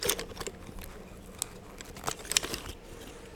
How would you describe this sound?
Soundscapes > Indoors
تراشین قلم و نوشتن Persian Calligraphy and Preparing the Calligraphy Pen
She then records how the pen sounds like while doing calligraphy and writing. This recording was part of the Kativa project, a sonic heritage project, sets of field recorders that travel person by person throughout and possibly beyond Iran to collectively record sounds.
persian, Iran, writing, Calligraphy, Trimming